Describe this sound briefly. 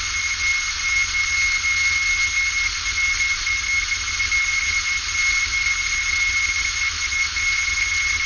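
Steady engine and propeller noise inside a light aircraft's cabin in flight, with a constant high whine over the drone.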